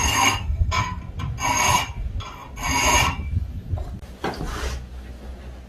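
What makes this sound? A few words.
file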